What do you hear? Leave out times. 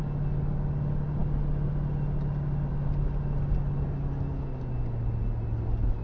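The 4.6-litre V8 of a 2003 Mercury Grand Marquis, heard from inside the cabin. The engine note falls as the car slows.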